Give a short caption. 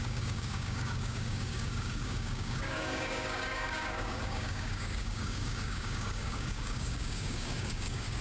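Empty coal hopper cars rolling past with a steady rail clatter.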